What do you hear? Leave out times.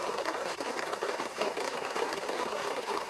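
Countertop blender running at full speed, its motor whirring steadily as it blends candy pieces into a milky liquid.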